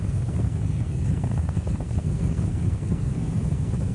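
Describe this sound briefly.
Steady wind rumble on the microphone over the road and engine noise of a Royal Enfield Himalayan sidecar outfit on the move.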